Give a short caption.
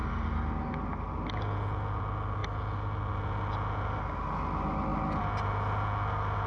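Farm machine's engine running steadily, its pitch shifting slightly a few times.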